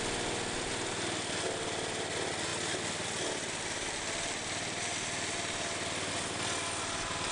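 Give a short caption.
Cub Cadet 1250 hydrostatic garden tractor's single-cylinder engine running steadily as the riderless tractor drives and turns under radio control.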